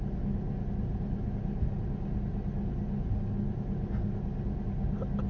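Low, steady rumble of a car, as heard from a stopped or slowly moving vehicle.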